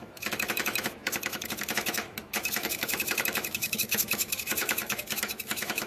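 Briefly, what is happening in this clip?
Two metal spatulas rapidly chopping and scraping ice cream mix on the steel cold plate of a rolled ice cream machine.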